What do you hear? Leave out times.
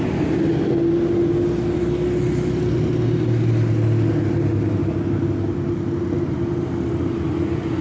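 Road traffic on a busy street: cars and motorbikes passing, a steady engine and tyre hum with a vehicle's drone that rises slowly in pitch now and then.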